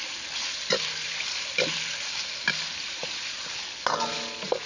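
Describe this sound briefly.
Food sizzling in a steel wok while it is stir-fried with a metal ladle, the ladle scraping and clanking against the wok. The clanks come in clusters, some of them ringing, over a steady frying hiss.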